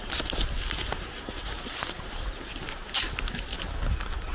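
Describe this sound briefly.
Footsteps crunching on a dirt road, heard as irregular crackly clicks.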